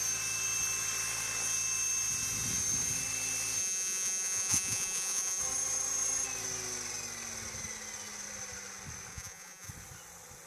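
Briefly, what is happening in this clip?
Radio-controlled model helicopter hovering: a steady high whine over the rotor's hum.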